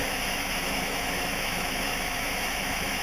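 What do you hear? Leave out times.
Light aircraft's engine and propeller running steadily in flight on final approach.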